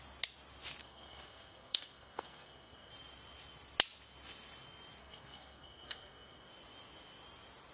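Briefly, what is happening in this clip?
Forest insects droning in steady high tones.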